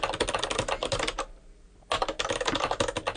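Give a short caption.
Fast typing on a computer keyboard, a dense run of keystroke clicks.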